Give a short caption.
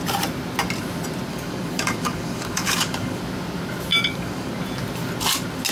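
Scattered light clicks and metallic clinks of a steel brake rotor and small hand tools being handled on a workbench.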